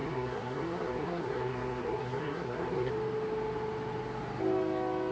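State Railway of Thailand Sprinter diesel railcar standing at the platform with a steady engine hum, then sounding its horn, a chord of several notes held about a second and a half, starting about four and a half seconds in, as a departure signal.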